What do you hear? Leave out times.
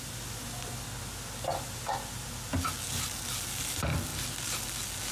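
A wooden spatula stirs and scrapes onions and ground spices frying over a low flame in a nonstick kadai, over a faint, steady sizzle.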